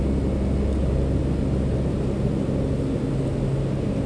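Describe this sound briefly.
A steady low rumble, with a few sharp metallic clicks of rope-access hardware being handled: carabiners and a rope descender.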